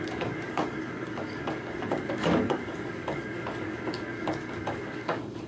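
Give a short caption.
Hand screwdriver turning a screw into a plastic drywall anchor through a coat rack: irregular small clicks and scrapes of the tip in the screw head.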